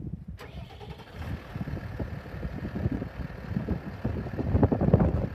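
Case IH Puma 165 tractor's six-cylinder diesel engine running as the tractor rolls forward, getting louder near the end, with low rumble from wind on the microphone.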